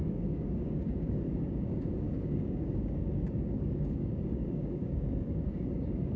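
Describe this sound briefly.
Steady cabin noise of an Airbus A320neo climbing after takeoff: a loud, even rumble of its Pratt & Whitney geared turbofan engines and airflow, with a steady hum running through it.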